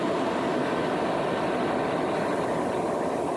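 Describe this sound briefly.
Steady cabin noise of a HondaJet in its climb: the rush of its GE Honda HF120 turbofan engines and the airflow past the fuselage, even and unchanging.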